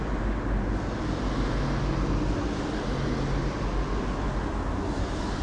berlin: ziegrastraße - A100 - bauabschnitt 16 / federal motorway 100 - construction section 16: treatment company to manage secondary raw materials
excavator with clamshell attachment sorting scrap
the motorway will pass the east side of this territory
the federal motorway 100 connects now the districts berlin mitte, charlottenburg-wilmersdorf, tempelhof-schöneberg and neukölln. the new section 16 shall link interchange neukölln with treptow and later with friedrichshain (section 17). the widening began in 2013 (originally planned for 2011) and shall be finished in 2017.
january 2014